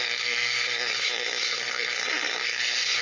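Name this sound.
welding arc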